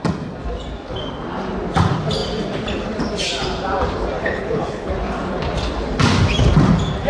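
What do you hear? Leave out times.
Indoor volleyball being played: repeated sharp hits of the ball and thuds on the court, with players' voices calling out, all echoing in a large sports hall.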